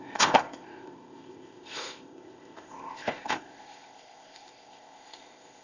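Clicks and clunks of a 78 rpm record and the tonearm being handled on an RGD radiogram's turntable. The loudest clunk comes about half a second in, a brief rustle follows, and two sharper clicks come near the middle, over a faint steady hum from the set.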